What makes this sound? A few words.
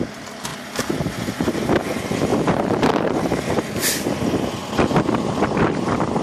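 wind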